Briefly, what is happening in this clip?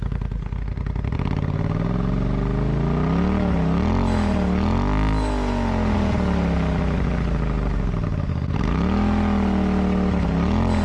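Polaris RZR Pro XP's turbocharged twin-cylinder engine, just started and breathing through a 3-inch RPM Powersports Monster Core stainless exhaust, idling and being revved in short throttle blips, several quick rises and falls in pitch in groups of two or three.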